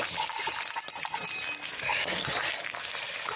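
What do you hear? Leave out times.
A long metal stirrer scraping and clinking against a metal cooking pot as rice is stirred over a fire, with many short clicks throughout.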